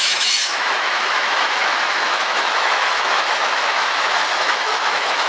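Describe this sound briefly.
Freight train of covered hopper cars rolling past.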